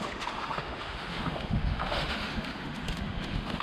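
Water splashing in the shallows as a hooked shad thrashes at the surface on the line, in short irregular bursts.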